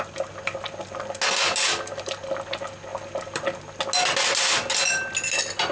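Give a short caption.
Metal cooking spoon and fork clinking and scraping against an aluminium pot and its lid in several short clattering bursts, as boiled green banana and yam are lifted out and fork-tested for doneness.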